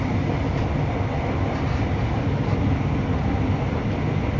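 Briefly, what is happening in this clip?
Inside a diesel passenger train running at speed: a steady low rumble of wheels on the rails.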